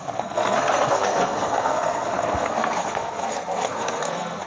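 Plastic toy dump truck's wheels rolling over rough concrete as it is pushed by hand: a steady gritty rolling rumble with small clicks that stops near the end.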